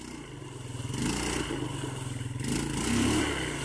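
ATV engine revving under load while the quad sits stuck in deep mud, hung up on its underside. The revs climb about a second in and rise higher again in the second half.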